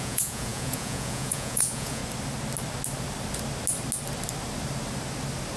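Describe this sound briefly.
Cold Fusion neodymium magnet balls snapping onto a hand-held cluster of balls.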